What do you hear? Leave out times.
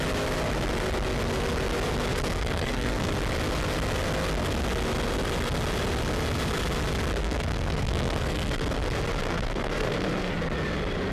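Onboard sound of a Formula Le Mans prototype's Chevrolet V8 running hard, loud and saturated, with wind rush over the cockpit.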